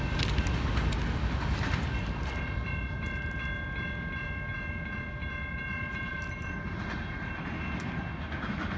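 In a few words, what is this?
freight train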